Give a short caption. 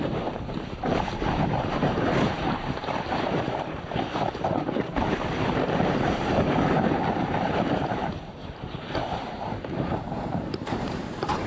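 Wind rushing over the microphone while a snowboard slides and carves through snow: a continuous rushing hiss whose level rises and dips.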